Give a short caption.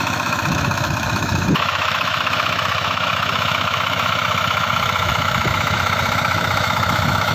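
Power tiller's single-cylinder diesel engine running steadily under load as it drives cage wheels and a rotavator through flooded paddy mud.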